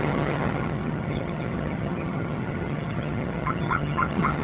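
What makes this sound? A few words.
bald eagle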